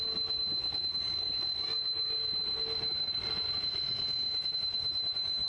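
Chicago & North Western 4160, a GP7 diesel locomotive, passing slowly with its train. A steady, high-pitched wheel squeal carries over the rumble of the wheels on the rails.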